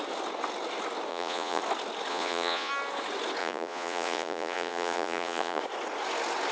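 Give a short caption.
A train hauled by an Alco RS-8 diesel locomotive running, heard from a coach window as a steady rush of wheel, rail and wind noise.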